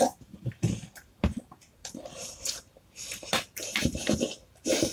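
Soft chewing of breaded chicken nuggets, with scattered small clicks and mouth noises. In the second half come small handling noises as a plastic sauce bottle is picked up.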